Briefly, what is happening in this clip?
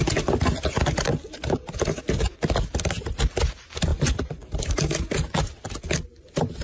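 Rapid, irregular knocks and scrapes of a cat scrambling inside a carpeted cat-tree cubby, its paws thumping against the walls.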